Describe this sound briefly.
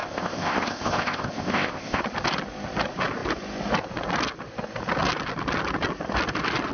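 Wind buffeting the microphone over a loud, steady rushing noise.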